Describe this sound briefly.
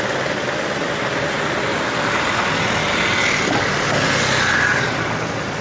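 City street traffic noise: a steady wash of passing vehicles.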